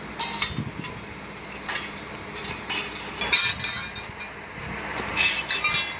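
Jagged pieces of metal strike debris clinking and scraping against each other and the asphalt as they are handled and laid out. The clinks come irregularly, loudest about three and a half seconds in and again near the end.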